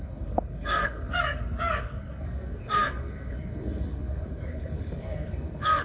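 A crow cawing: three caws in quick succession about half a second in, a fourth about a second later, and another near the end.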